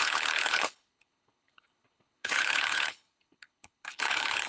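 Cordless electric screwdriver running in three short bursts, driving the button-head screws that hold an RC buggy's rear gearbox to its chassis. The first burst stops just under a second in, and the other two come about two and a half and four seconds in, with faint clicks between them.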